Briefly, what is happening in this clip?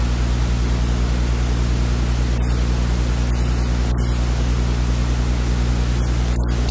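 Steady hiss and static with a low mains hum, unchanging throughout: electrical noise in the recording.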